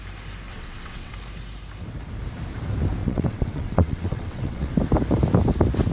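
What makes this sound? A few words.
wind noise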